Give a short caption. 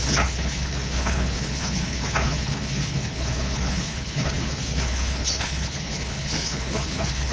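Moving train heard from inside a passenger carriage: a steady low rumble of the wheels on the track, with irregular clicks and knocks from the rail joints.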